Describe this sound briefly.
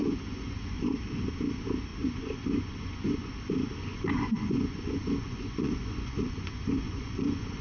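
Mother cat purring in a steady low pulsing rhythm while her newborn kittens nurse, with a few short, high kitten squeaks.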